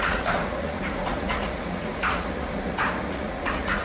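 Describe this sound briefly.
General indoor school atmosphere: irregular knocks, bangs and door sounds with indistinct voices here and there, over a steady low hum.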